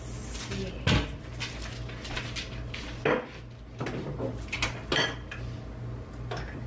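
Kitchen clatter of dishes and utensils being handled and set down on a counter: a series of sharp clinks and knocks, the loudest about a second and a half, three and five seconds in, over a steady low hum.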